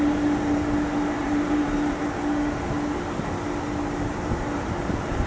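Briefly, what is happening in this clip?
A McDonnell Douglas MD-11F trijet's engines at taxi power as it turns onto the runway: a steady jet whine over a low rumble.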